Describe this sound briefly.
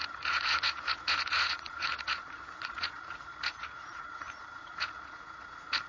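Mooney M20C's four-cylinder Lycoming engine idling as the plane rolls out on a grass strip, with a steady high whine under it. The airframe and cabin rattle and knock over the rough grass.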